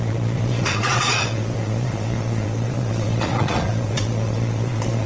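Metal tongs and stainless steel bowls clattering: short clinks about a second in and again around three and a half seconds, over a steady low hum.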